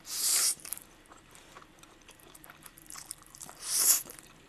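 A person slurping up a mouthful of spicy instant fire noodles twice, about half a second in and again around four seconds in, with soft chewing between the slurps.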